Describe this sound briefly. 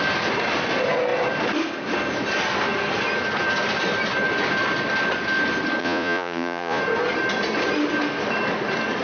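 Freight train of covered hopper and tank cars rolling past close by, its wheels clacking irregularly over the rail joints, with a thin steady high squeal running along under the clatter.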